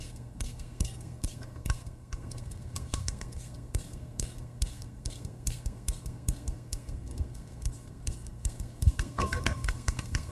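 Vegetable peeler scraping down a baby carrot in quick repeated strokes, a few a second, shaving ribbons into a stainless steel bowl.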